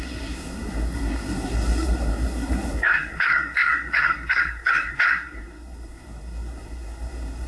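A wild turkey tom gobbling once, about two and a half seconds in: a quick rattling run of notes lasting about two and a half seconds. A steady low rumble sits under it.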